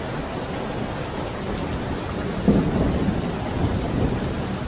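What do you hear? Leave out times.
Steady rain falling, with several slow rolls of thunder swelling and fading.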